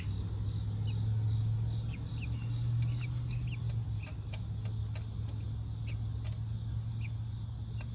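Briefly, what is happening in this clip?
Insects trilling steadily in one high tone.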